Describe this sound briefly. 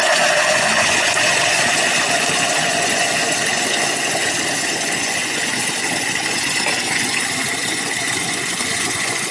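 Outdoor garden tap running at full flow, water pouring steadily into a plastic bucket.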